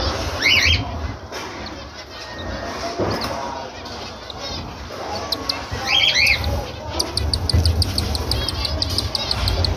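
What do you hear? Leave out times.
Cockatiel chicks begging while an adult cockatiel feeds them.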